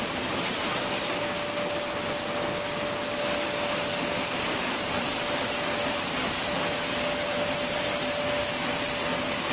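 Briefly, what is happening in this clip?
Raisin processing line machinery running: a steady, even rush of blower fan and electric motor noise with a steady mid-pitched hum in it.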